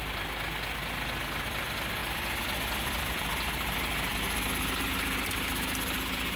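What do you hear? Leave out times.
Scania P 92 H 280 truck's six-cylinder diesel engine idling steadily.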